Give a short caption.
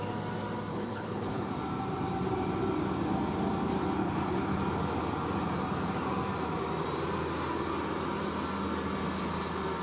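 UD Quester trucks' GH8E diesel engines running, heard in clips of several trucks one after another.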